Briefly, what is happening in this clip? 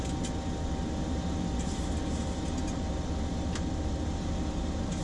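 Steady flight-deck noise of a Boeing 737-800 climbing after takeoff: a constant rush of air with a low engine drone beneath it, and a faint steady tone over it.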